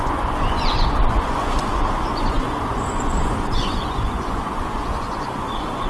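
Steady rushing outdoor background noise with a low rumble, broken about four times by short, high bird chirps.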